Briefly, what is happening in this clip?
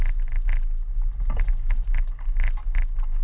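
Land Rover Defender 90 driving through mud and puddles, heard from inside the cabin: a steady low engine and drivetrain drone with frequent knocks, rattles and splashes as the body jolts over the ruts and water and mud hit the windscreen.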